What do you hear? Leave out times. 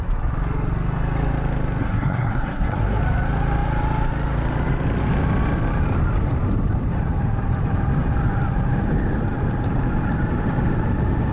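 Motorcycle engine running while riding, with wind rushing over the helmet or handlebar microphone; the engine pitch rises and falls a little with speed.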